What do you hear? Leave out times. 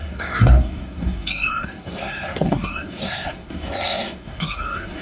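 Kittens mewing over and over in short, high calls that rise and fall, calling for their mother to nurse.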